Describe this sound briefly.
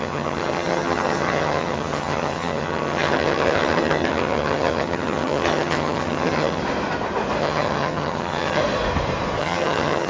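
Freight train's tank cars and boxcars rolling past at speed: a steady rumble of steel wheels on rail with the clatter of wheels over rail joints.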